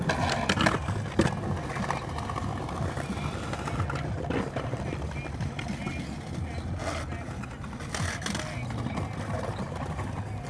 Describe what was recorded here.
Tempelhof, skaters and freestyle cyclists practising, (Sony PCM D50, DPA4060)